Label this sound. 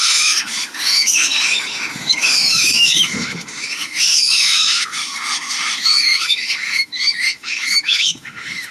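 lorikeet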